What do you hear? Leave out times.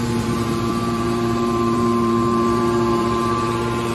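Hydraulic power unit of a scrap metal baler, its electric motor and pump running with a steady hum made of several held tones.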